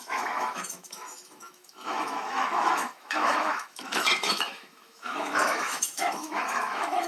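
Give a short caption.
Two dogs play-fighting, growling in repeated bouts with short gaps between them.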